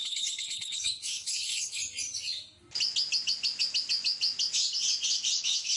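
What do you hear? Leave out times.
Lovebirds chattering in long, fast, high-pitched rattling trills.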